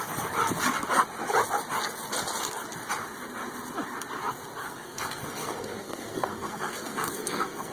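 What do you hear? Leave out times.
Two dogs play-fighting: panting and short irregular scuffling and mouthing noises as they wrestle.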